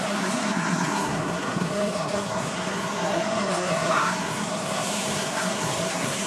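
Combine harvester running steadily while cutting wheat: a constant engine hum with a steady whine over it.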